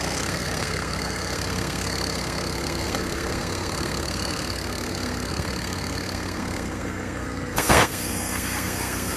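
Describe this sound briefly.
Diesel engine of a Caterpillar 420 backhoe loader running steadily.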